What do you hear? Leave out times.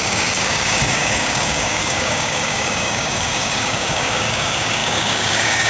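Street traffic: a steady hiss of cars running past on a city street.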